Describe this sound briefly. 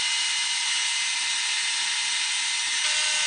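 Metal lathe turning and drilling into a metal bar held in its four-jaw chuck, played back sped up sevenfold so it sounds as a steady high-pitched whine with several steady tones.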